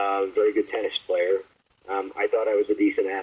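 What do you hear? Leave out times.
Speech only: a man talking in conversation.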